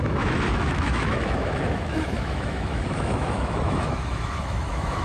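Wind rushing over the microphone of a moving motorcycle, over a low rumble of road and engine noise, growing louder about half a second in as the bike picks up speed.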